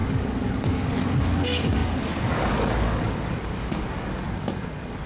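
Street ambience: a steady low rumble of road traffic, with a few sharp clicks and a brief high toot about two seconds in.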